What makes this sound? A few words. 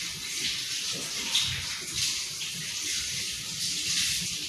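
rain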